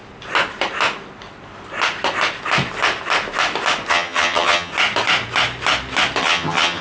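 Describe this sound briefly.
Bicycle wheel being worked on.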